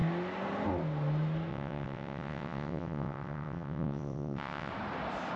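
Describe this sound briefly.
Cupra Formentor accelerating on its stock exhaust.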